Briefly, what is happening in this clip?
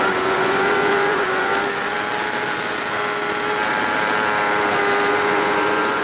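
Superbike engine at high revs, heard from on board as the bike is ridden at speed.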